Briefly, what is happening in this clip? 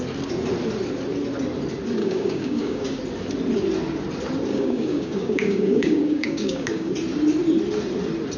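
Buchón Gaditano pouter pigeons cooing, several birds overlapping so that the low, rolling coos never break.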